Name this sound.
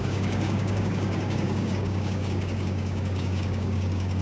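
tractor engine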